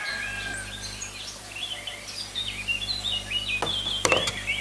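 Birds chirping and calling in a busy outdoor chorus, with a low steady hum coming in just after the start and two brief clicks about four seconds in.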